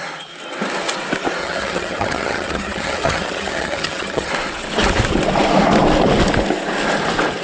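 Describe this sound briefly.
Specialized Turbo Levo electric mountain bike riding down a rough dirt trail: steady tyre and trail noise with frequent knocks and rattles as it goes over bumps, a few louder jolts among them.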